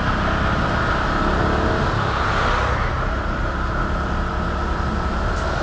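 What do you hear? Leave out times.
Motorcycle running steadily on the road, its engine note faint under a heavy, even rumble of wind and road noise.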